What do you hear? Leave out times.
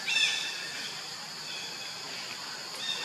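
Forest ambience.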